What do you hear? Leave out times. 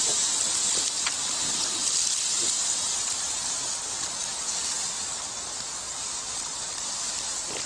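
Sausages sizzling on a gas grill.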